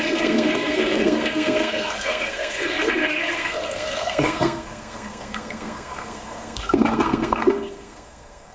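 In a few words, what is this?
water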